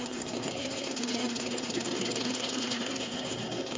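Sewing machine stitching a straight seam through cloth at an even speed, with a rapid, steady ticking of the needle mechanism.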